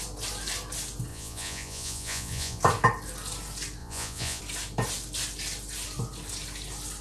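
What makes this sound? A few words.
spoon and bowl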